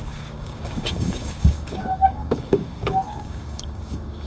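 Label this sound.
engine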